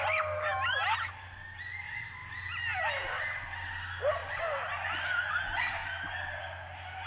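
A pack of coyotes yip-howling in chorus: many overlapping howls and yips rising and falling in pitch, loudest in the first second or so, then settling into a softer continuous group howl.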